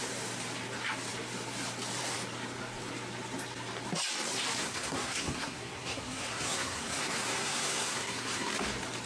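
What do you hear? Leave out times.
Steady rush of running aquarium water with a low hum.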